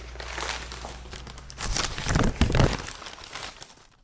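Paper takeout bag and paper burger wrapper crinkling and rustling as the food is pulled out and unwrapped, loudest about halfway through.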